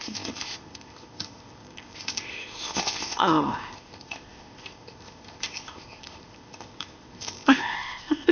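Close-up chewing and biting of bone-in fried chicken wings, with scattered sharp wet clicks and smacks. There is a louder stretch of eating sound about three seconds in, and a short voiced murmur near the end.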